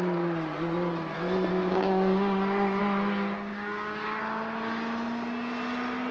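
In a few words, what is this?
race car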